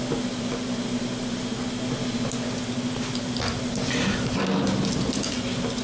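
A few faint clicks and light taps as a small nut is threaded by hand onto an antenna connector on a carbon-fibre drone frame, over a steady low hum.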